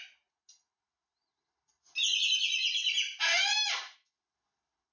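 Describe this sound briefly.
Cockatoo screeching loudly.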